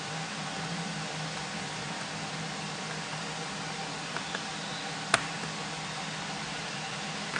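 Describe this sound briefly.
Steady low background hum with hiss, with about five faint, isolated clicks scattered through it.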